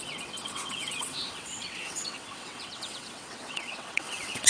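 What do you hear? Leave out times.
Birds calling: many short, high chirps and trills.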